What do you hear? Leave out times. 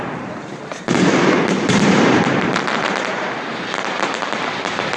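Aerial fireworks bursting overhead: rapid sharp cracks and pops from crackling stars.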